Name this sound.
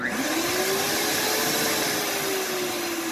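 blender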